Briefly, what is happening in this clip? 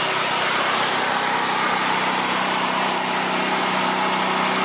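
Powerland portable generator's small engine running steadily on natural gas at a constant speed, with an even, unbroken hum.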